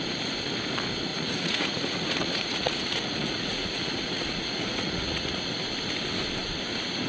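Portable gas camping stove burner running with a steady roaring hiss, with a few faint rustles and clicks over it.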